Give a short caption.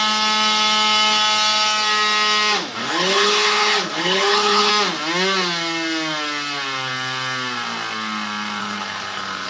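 ASP .46 two-stroke nitro glow engine running at high speed with its throttle worked by hand.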